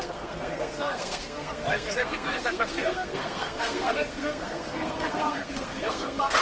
Soundscapes > Urban
250501 103732 FR Downtown market
Downtown market. (take 1) Here we are in an outdoor market located in Nanterre downtown (suburbs of Paris, France). One can hear the atmosphere of the market, with vendors promoting and selling their products (they’re mostly talking in French, but also in their languages as some of them are from North-African countries), while customers are chatting and buying. In the background, usual noise from market, and almost no noise from the surrounding streets, as the recording has been made during Labour Day. Recorded in May 2025 with a Zoom H5studio (built-in XY microphones). Fade in/out applied in Audacity.